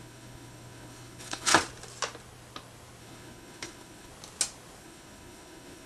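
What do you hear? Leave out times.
Scattered sharp clicks of an Inova T2 LED flashlight's tail-cap switch being pressed and the light handled, about eight in all.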